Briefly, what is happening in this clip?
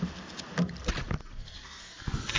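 Scattered clicks and knocks as a blue catfish is unhooked in lip grips beside a plastic kayak.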